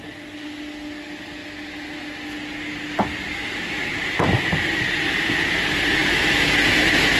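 Sawmill machinery running: a low steady hum at first, two sharp knocks about three and four and a half seconds in, then a mechanical noise that grows steadily louder.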